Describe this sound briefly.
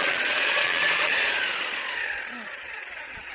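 Handheld corded electric cutter cutting through an outdoor step mat.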